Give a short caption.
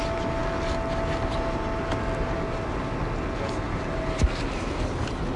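R188 subway train coming into a station.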